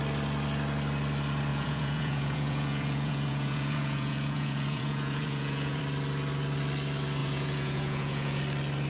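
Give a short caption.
Boat engines running steadily, a barge's among them.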